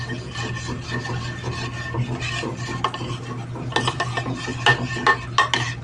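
Metal spoon stirring and scraping a thick, lump-free cocoa-and-water paste in a plastic tub, with a steady low hum underneath. Several sharp clicks of the spoon knocking on the tub come in a cluster a little after three and a half seconds in, the loudest three close together near the end.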